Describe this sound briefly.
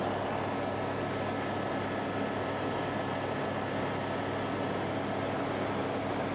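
Helicopter in steady cruise heard from inside the cabin: a constant engine and rotor drone with a thin, steady whine over it.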